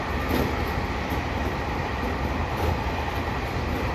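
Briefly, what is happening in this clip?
Seibu 2000 series electric commuter train running along the line, a steady rumble of wheels on rails and running gear heard from inside the front of the car, with a faint steady whine above it.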